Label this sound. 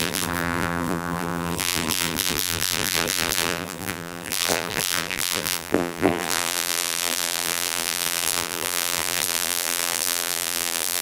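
spray bottle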